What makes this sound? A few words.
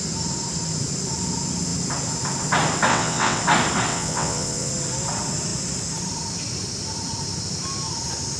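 insects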